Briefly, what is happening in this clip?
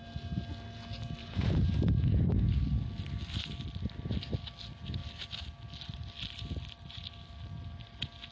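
Gloved fingers scraping soil and rubbing dirt off a freshly dug coin: a run of soft scratchy rustles.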